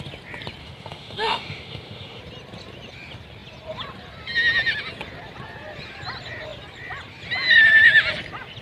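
A horse whinnying twice, about four and a half and seven and a half seconds in, the second call louder and longer.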